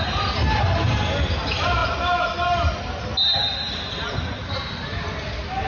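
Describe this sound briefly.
Basketball game in a large echoing gym: a ball bouncing on the hardwood floor amid the steady chatter and shouts of players and spectators, with a few short high squeaks.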